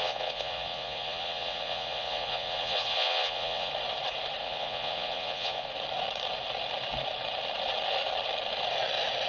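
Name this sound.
radio static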